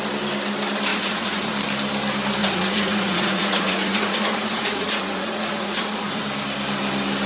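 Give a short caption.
Sanitaire upright bag vacuum running steadily over carpet, its motor humming under a thin high whistle. Frequent ticks and rattles come from debris being sucked up.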